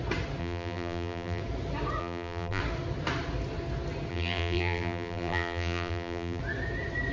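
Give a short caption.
Hands clapping to call a dog in: a quick run of about five claps.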